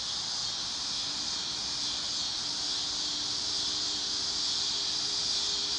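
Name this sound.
insects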